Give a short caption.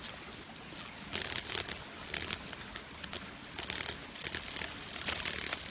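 Leaves and twigs rustling and crackling in irregular bursts as someone pushes through dense bushes and grabs a leafy branch to pick a fruit.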